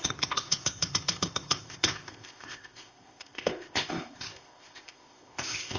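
A fast run of sharp clicks and clinks, about seven a second for under two seconds, then a few separate knocks and a short, loud rush of noise near the end.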